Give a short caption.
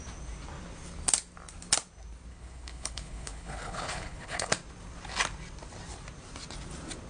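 Cardboard box of Marco Raffine colored pencils being handled and slid open: a run of small clicks and rustles.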